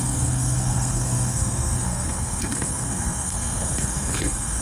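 A few light clicks of a metal canning-jar lid being handled and set on the jar's glass rim, over a steady background hum and high hiss.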